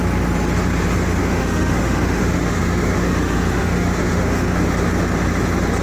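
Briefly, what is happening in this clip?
Steady, loud running of a Case 2290 tractor driving a silage bagger through its PTO, with the bagger's rotor packing chopped sorghum-sudangrass fed from a forage wagon. It runs without letting up, the bagger taking the feed as fast as it comes.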